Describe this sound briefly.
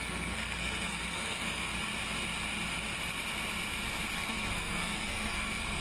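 Steady drone of a Cessna 172's engine and propeller mixed with rushing airflow over a camera mounted on the wing, with the plane on final approach.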